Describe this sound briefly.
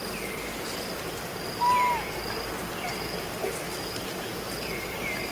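Forest ambience of insects and birds.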